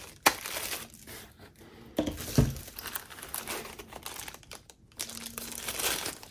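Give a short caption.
Clear plastic wrapping crinkling and rustling in irregular bursts as the packaged desk lamp parts are handled and pulled from their foam insert.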